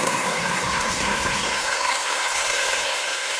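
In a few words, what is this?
frying oil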